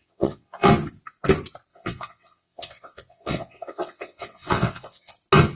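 A wooden spoon stirring chicken pieces in a steel pot: a string of short, irregular wet squelches and knocks, the loudest about half a second in.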